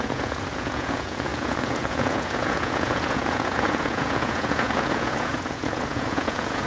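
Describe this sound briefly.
Heavy rain falling steadily on a muddy yard with standing puddles.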